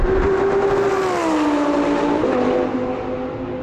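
Twin-turbo Lamborghini Huracán V10 passing at high speed. Its engine note drops in pitch as it goes by, with one sudden step about two and a half seconds in, then holds and fades as it pulls away.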